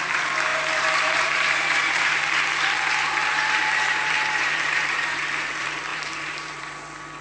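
Arena audience applauding, dying away near the end.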